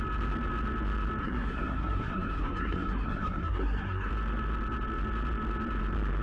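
Loud, steady wind rumble and road noise on a camera mounted on a fat-tyre electric bike while riding, with a constant high whine over it.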